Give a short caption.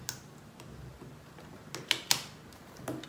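Craft knife cutting printed paper on a cutting mat: faint, irregular sharp clicks and light scratches as the blade goes through the paper and taps the mat.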